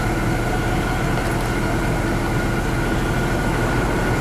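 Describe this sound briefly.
Car engine idling steadily, heard from inside the parked car's cabin as a low, even hum.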